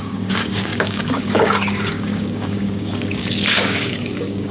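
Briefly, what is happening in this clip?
Water splashing into an aerated biofloc fish pond.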